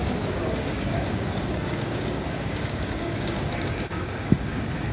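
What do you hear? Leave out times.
Model trains running on a layout, a steady rumble of wheels rolling over the track.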